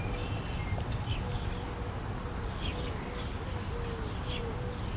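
A flying insect buzzing faintly, its wavering pitch coming and going in short stretches, with a few faint high chirps.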